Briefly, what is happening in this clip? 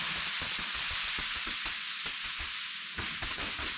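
Snow sliding off a reflective tarp as it is pushed up from underneath: a long hissing rush with small crackles and soft thumps.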